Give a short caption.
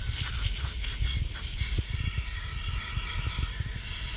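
Garden hose spray nozzle jetting water onto a metal bicycle frame, rinsing off paint stripper and loosened paint: a steady hiss of spray and spatter, with a low rumble underneath.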